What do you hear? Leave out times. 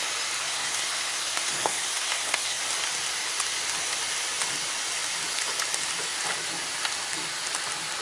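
Steady rain hiss with scattered ticking drops.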